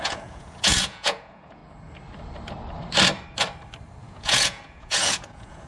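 DeWalt cordless impact wrench hammering in several short trigger bursts, loosening a mounting bolt of a riding mower's Kohler engine.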